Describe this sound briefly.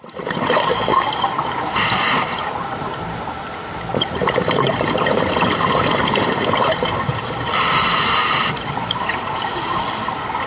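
Open-circuit scuba regulator breathing underwater: long stretches of bubbling exhaust alternate with short hisses of inhaled air, and the breaths are separated by silent pauses.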